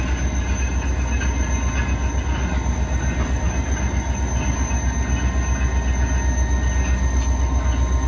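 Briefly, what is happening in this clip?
Diesel locomotive engine idling with a steady low rumble while the locomotive is turned on a railway turntable.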